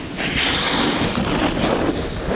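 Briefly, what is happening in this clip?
Snowboard riding down a snowy slope: the board's edges hiss and scrape over the snow in repeated swells as it turns, with wind rushing over the action-camera microphone.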